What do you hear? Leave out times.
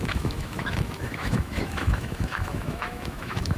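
Irregular scuffs and crunches of footsteps on dry, leaf-strewn dirt ground, with a few short clucks from a chicken.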